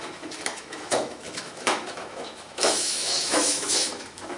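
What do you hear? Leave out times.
Latex balloons rubbing and squeaking in the hands as a deflated five-inch balloon is pushed through the neck into a clear balloon.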